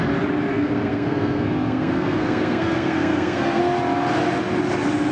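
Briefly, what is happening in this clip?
Several V8 dirt-track stock cars racing as a pack, their engines running loud and steady, with the pitch rising and falling as the cars accelerate down the straights and lift for the turns.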